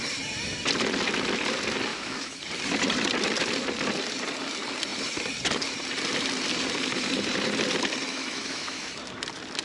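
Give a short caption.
Mountain bike being ridden down a dirt trail: a steady rush of wind over the microphone and tyres on dirt, with the bike rattling over bumps and a few sharp knocks.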